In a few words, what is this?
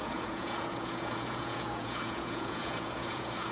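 welding arc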